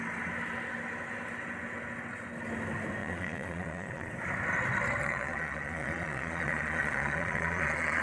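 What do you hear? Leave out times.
Bizon Z056 combine harvester's six-cylinder diesel engine running steadily.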